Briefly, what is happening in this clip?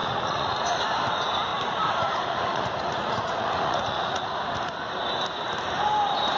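Basketballs bouncing and dribbled on a court floor, with many short thuds, over the steady chatter of many voices in a large hall.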